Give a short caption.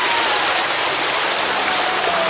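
Spring-fed creek running over stones and small cascades: a steady, even rush of water.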